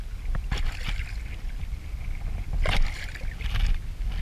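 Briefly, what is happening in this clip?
Water splashing and lapping against a kayak hull, over a steady low rumble of wind on the microphone.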